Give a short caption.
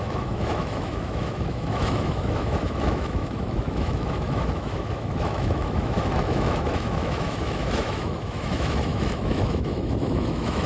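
Wind rushing over the microphone of a moving motorbike, with steady road and engine noise beneath it.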